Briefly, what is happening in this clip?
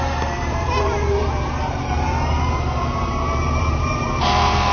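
Several emergency-vehicle sirens wailing at once as parade vehicles pass.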